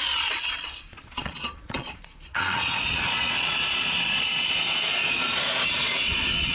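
Makita angle grinder with a cutting disc, cutting a concrete-encased drain pipe. It stops about half a second in, leaving a gap of about two seconds with a few knocks. Then it starts again suddenly and runs steadily as it cuts.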